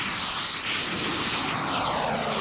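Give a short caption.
Radio-controlled model jet making a fast pass.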